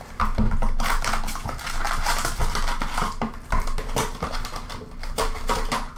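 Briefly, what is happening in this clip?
Foil trading-card pack wrappers crinkling and tearing as hockey card packs are ripped open and the wrappers crumpled, with the cards handled in between.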